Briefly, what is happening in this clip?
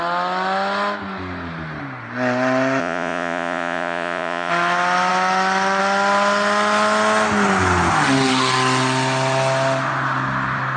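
Honda Accord CB7 four-cylinder engine revving hard through the gears as the car comes up the road.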